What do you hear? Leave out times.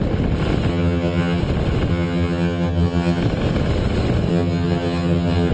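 Motorcycle engine running at road speed, with heavy wind rumble on the microphone. The level stays steady throughout.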